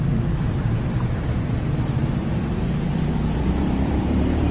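Water sloshing and splashing in a shallow stream crowded with ornamental carp jostling and gulping at the surface, with a steady low hum underneath.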